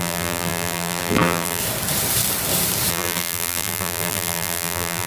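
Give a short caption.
Chopped food sizzling in a frying pan on a gas burner, the hiss swelling mid-way as the pan is tossed over the flame.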